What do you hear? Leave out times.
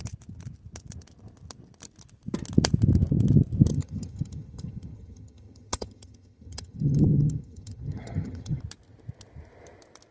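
Small wood campfire crackling, with many scattered sharp pops.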